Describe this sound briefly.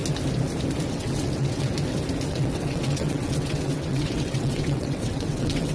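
Steady rainfall, an even hiss dotted with the ticks of individual drops striking the ground.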